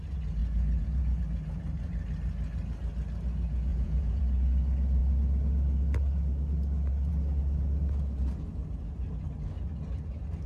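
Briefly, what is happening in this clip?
A 1974 Ford Bronco's engine and exhaust heard from inside the cab while driving.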